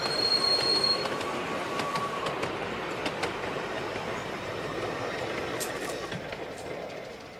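Miniature steam railway train running on the track, wheels clicking over the rail joints. A high steady squeal stops about a second in. The train noise then fades away as the train recedes.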